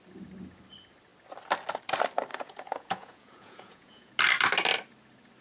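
A d20 die dropped into a Lego-brick dice tower, clattering down through it into the tray about four and a half seconds in. Lighter clicks and knocks of handling come before it.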